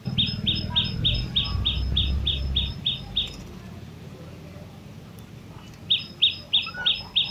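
A bird calling in a fast, even series of short high notes, about four a second: a run of about a dozen, then after a pause a second run near the end. A low rumble sits under the first run.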